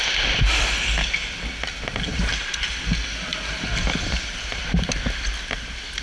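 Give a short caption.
Hockey sled gliding on rink ice, its blades scraping and the stick picks digging into the ice in repeated pushes, with knocks and clatter and a low rumble from the sled-mounted camera.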